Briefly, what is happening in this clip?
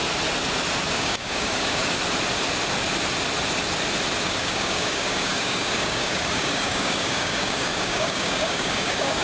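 Waterfall pouring over rock ledges into a pool, a steady rush of falling water heard up close.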